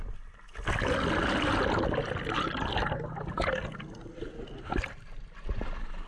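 Seawater sloshing and gurgling around a camera at the sea surface as it dips in and out of the water, loudest in the first half, with a couple of sharp knocks later on.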